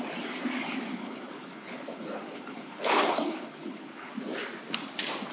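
Low room noise with a few light knocks and thumps in the last second or so, and one spoken word about halfway through.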